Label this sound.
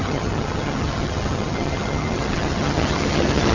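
ocean waves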